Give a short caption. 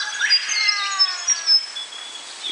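Morning chorus of several birds.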